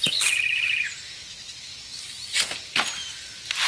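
A few sharp knocks, the loudest two close together near the end, with a short high trill from a bird about half a second in.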